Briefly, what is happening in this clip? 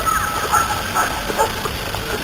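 Sled dogs giving a scatter of faint short whines and yips, several falling in pitch.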